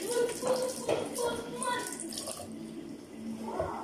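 Kitchen tap running water into a sink for about two and a half seconds, then stopping.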